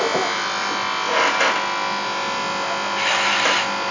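Electric hair clipper running with a steady buzz, with two brief hissy swells about one and a half and three and a half seconds in.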